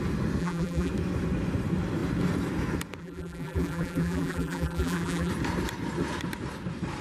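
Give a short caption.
Norfolk Southern intermodal freight cars rolling past at speed: a steady rumble and rattle of steel wheels on rail, with a few sharp clacks.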